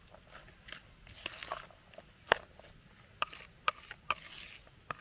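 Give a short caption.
Kitchen utensils clinking and scraping against dishes: a dozen or so sharp separate clicks and a few short scrapes, irregularly spaced.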